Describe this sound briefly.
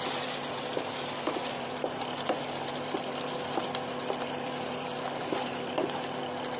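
Dum aloo masala gravy with potatoes sizzling and bubbling in a pan as it is stirred: a steady hiss with scattered, irregular sharp clicks and pops.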